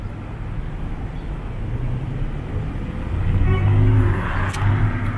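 Town street traffic: a car driving past, its engine hum and road noise rising and fading, loudest about four seconds in.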